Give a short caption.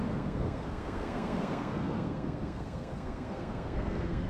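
Sea surf washing against shore rocks, with wind buffeting the microphone: a steady rushing.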